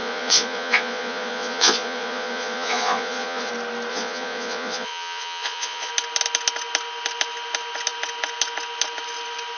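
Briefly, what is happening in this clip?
Chef's knife slicing a jalapeño into thin strips.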